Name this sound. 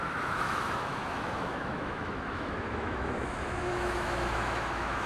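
jet airliner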